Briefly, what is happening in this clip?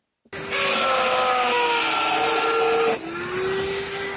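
Electric drill motor in a drill press whining as the bit bores into plywood, its pitch sagging under load.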